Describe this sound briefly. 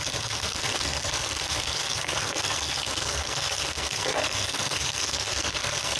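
Thick curry sauce sizzling steadily in a frying pan, with scattered clicks and scrapes of a spoon against the pan as peeled boiled eggs are dropped in and stirred.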